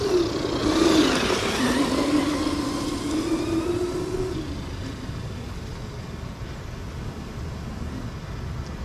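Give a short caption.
Arrma Granite 3S RC monster truck's brushless motor whining as it runs on hard sand.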